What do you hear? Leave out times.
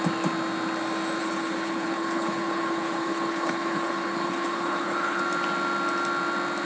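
Steady electrical hum and hiss with a few faint clicks.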